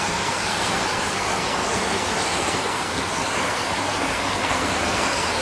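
Steady outdoor background noise with faint, scattered bird chirps, and one sharp click near the end.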